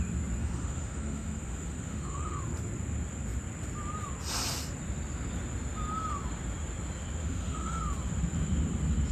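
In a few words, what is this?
bird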